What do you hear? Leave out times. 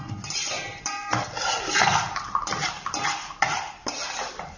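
A small spoon scraping ice cream out of a small cup and clinking against glass dessert cups, in many irregular strokes.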